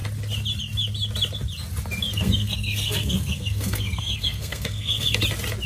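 Young chicks and ducklings, about three weeks old, peeping in a brooder: clusters of many short, high cheeps over a steady low hum.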